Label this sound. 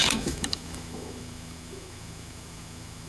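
air rifle action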